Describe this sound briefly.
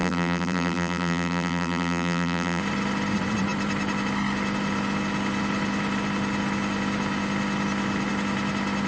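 Ferrari 499P Hypercar's twin-turbo V6 heard onboard, running at a steady, unchanging pitch with no revving up or down.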